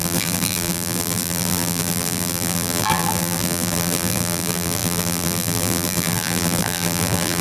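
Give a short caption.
Garlic fried rice sizzling steadily in oil on a flat steel teppanyaki griddle.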